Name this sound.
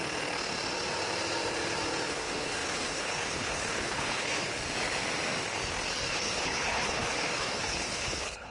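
chop saw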